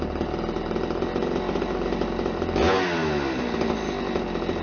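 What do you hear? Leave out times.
Homelite Super XL Automatic two-stroke chainsaw engine idling steadily on the bench with its bar and chain off, while its carburetor is tuned to hold an idle.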